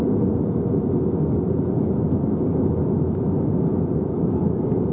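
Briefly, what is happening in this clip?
Steady in-flight cabin noise of an Airbus A321-231 heard from a window seat over the wing: a rush of airflow with the drone of its IAE V2500 engines.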